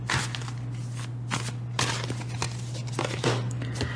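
Tarot cards being handled and drawn from a deck: a handful of faint, sharp card snaps and taps, the loudest just after the start and just before the end, over a steady low hum.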